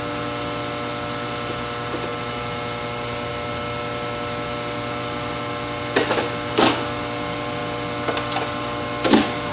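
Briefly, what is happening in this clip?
Steady electrical hum with several pitches sounding together.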